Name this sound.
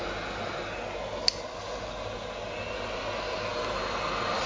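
heat gun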